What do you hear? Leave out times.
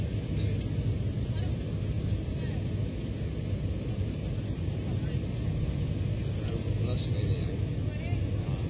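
Car engine and road noise heard from inside the cabin while driving: a steady low rumble.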